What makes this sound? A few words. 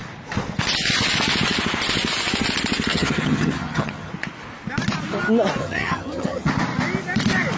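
gunfire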